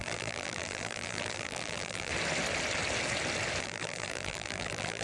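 Jackfruit chunks and sardines boiling in a pan of broth: a steady bubbling simmer. A single light tap comes just at the start.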